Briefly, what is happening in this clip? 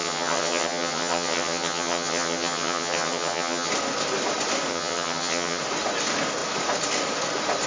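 RISO 9050 printer running a print job: a steady, rapid clatter of sheets feeding through and stacking in the finisher, over a steady whine from the machine.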